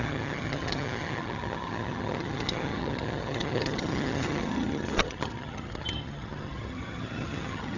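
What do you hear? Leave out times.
Motorcycle engine running as the bike is ridden slowly through loose beach sand, its engine speed rising and falling.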